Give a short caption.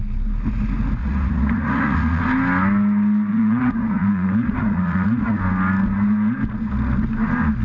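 Kawasaki SXR800 stand-up jet ski's two-stroke twin engine running hard, its pitch rising and falling over and over as the throttle is worked, with a low rumble and the rush of water.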